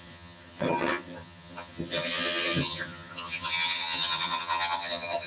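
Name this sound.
toothbrush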